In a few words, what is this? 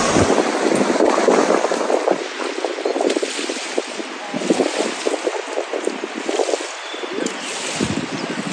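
wind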